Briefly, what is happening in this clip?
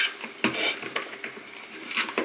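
Scattered light clicks and taps.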